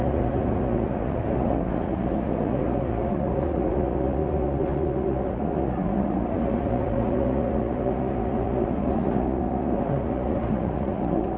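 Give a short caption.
Scania K230UB bus's five-cylinder diesel engine running under way, heard from inside the passenger cabin with a steady low rumble. The engine note dips and climbs back up several times as the bus eases off and pulls again.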